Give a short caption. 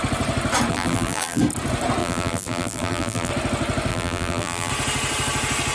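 Small gas engine of a Woodland Mills HM122 portable bandsaw mill running steadily.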